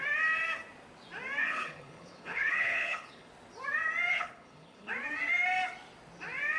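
Cat yowling in a standoff with another cat, the low, drawn-out warning calls of an aggressive confrontation. Six calls come about one a second, each arching up and then down in pitch.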